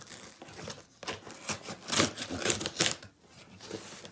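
Knife blade slitting the packing tape on a cardboard box, a run of short scratching strokes with tape tearing, loudest about two to three seconds in.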